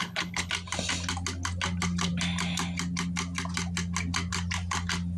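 Fork beating wet pancake ingredients in a plastic bowl by hand, clicking rapidly against the bowl about six times a second. The clicking stops briefly just before the end.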